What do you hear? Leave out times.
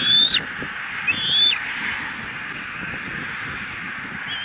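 Bald eagle calling: a series of short, high-pitched whistled notes, each bending up and down in pitch. Two come early.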